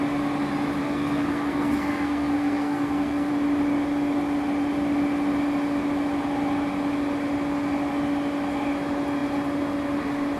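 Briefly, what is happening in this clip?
JR E231 series electric train running between stations, with a steady traction-motor whine that creeps slowly up in pitch.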